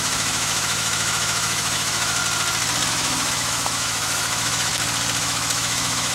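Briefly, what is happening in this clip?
Garden tractor engine running steadily while it powers a homemade hydraulic backhoe through its digging cycle, with a few faint clicks.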